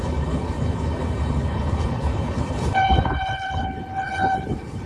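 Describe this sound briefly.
Passenger train running, its wheels rumbling on the rails as heard from an open coach door.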